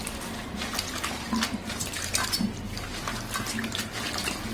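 Water splashing and dripping in irregular small splashes as fresh fenugreek leaves are swished gently by hand in a steel bowl of water to wash them.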